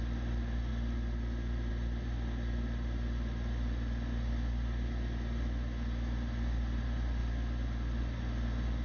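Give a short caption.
Cessna TU-206D's turbocharged six-cylinder engine and propeller running steadily in flight, a loud, even drone that holds the same pitch throughout.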